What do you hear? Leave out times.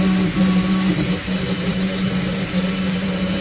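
3D printer's stepper motors running, a steady hum with higher whining tones that change pitch as the axes move.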